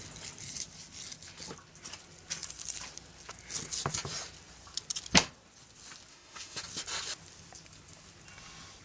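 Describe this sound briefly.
Knife carving grilled mutton ribs on a wooden cutting board: irregular wet cutting and scraping sounds.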